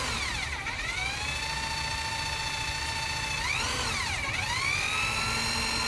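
Electric drill boring into hardwood: the motor runs at a high whine, bogs down twice as the bit loads up, sagging in pitch, then picks back up to speed.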